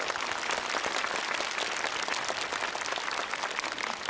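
A large audience applauding: many hands clapping in a dense, steady stream.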